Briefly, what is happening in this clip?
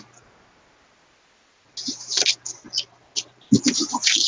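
Hands handling paper and a crumpled tissue on a craft table: a few faint clicks.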